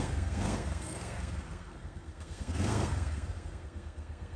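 Bajaj Pulsar 150's single-cylinder engine running on the stand, revved by two throttle blips, one at the start and a second about three seconds in, to show its pickup after a clutch cable adjustment.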